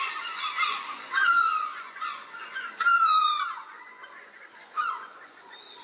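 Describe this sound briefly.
Birds calling over one another: a chorus of honking calls that mostly fall in pitch.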